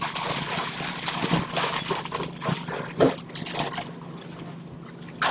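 A plastic shopping bag rustling and crinkling in irregular bursts as a rug is pulled out of it and handled. It dies down in the last second or two.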